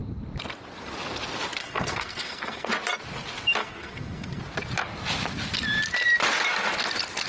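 Low wind rumble, then, about half a second in, a run of clattering knocks and footsteps on loose slate as a metal field gate is worked and walked through, with a short squeak about five and a half seconds in.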